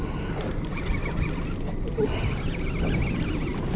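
A spinning reel being wound by hand while fighting a fish on a small open boat, with wind buffeting the microphone and water washing around the hull in a steady din.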